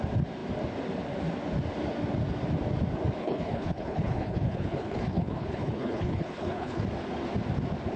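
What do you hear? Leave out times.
PKP EN57 electric multiple unit running along the track.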